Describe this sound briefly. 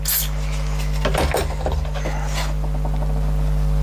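Two short hissing bursts of aerosol contact cleaner sprayed onto a switch's corroded ring contacts to dissolve the crud.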